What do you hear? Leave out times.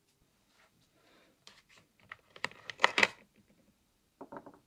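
Irregular sharp clicks and taps of pliers and small metal hardware on amplifier chassis wiring, ground lugs and nuts.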